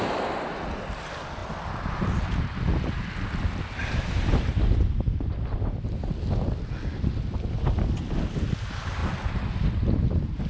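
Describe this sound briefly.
Heavy wind noise buffeting the microphone.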